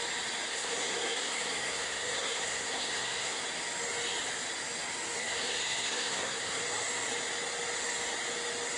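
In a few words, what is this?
vacuum cleaner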